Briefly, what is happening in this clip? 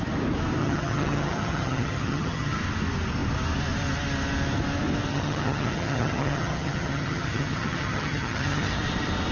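Rotax two-stroke kart engine at race pace, its pitch climbing as it pulls along the straights and falling back several times when the throttle is lifted for corners, over steady wind noise on the onboard microphone.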